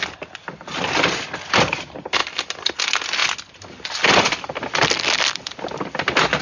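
Brown paper gift bag rustling and crinkling in irregular bursts as it is handled and items are put into it.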